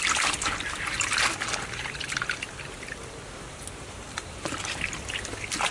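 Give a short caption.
Leafy greens and long beans being washed by hand in a metal bowl of water: irregular splashing and trickling as the vegetables are swished and lifted out.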